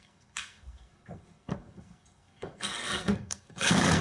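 Handling noise: a few light knocks, then louder rustling scrapes about three seconds in, the loudest near the end.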